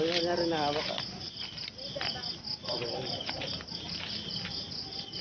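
Crickets chirping in a steady, fast, evenly repeating pulse, with the odd faint crackle from a burning wood bonfire.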